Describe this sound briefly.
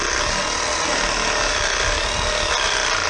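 Electric fillet knife running steadily as its blade saws through a sheepshead.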